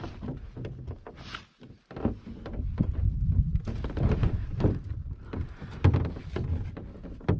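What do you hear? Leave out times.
Handling noise of a Hornbeck solo canoe being lifted and flipped overhead onto the carrier's shoulders: a run of irregular knocks, bumps and scrapes against the hull, with rustling of gear and straps.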